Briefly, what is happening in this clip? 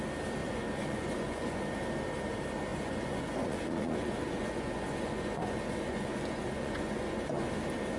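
A metal spoon clinking now and then against a glass jar and bowls as rolled oats and curd are spooned into the jar, a few sharp taps scattered among scraping. A steady background hum runs underneath and is the loudest thing throughout.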